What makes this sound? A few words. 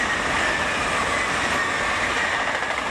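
diesel train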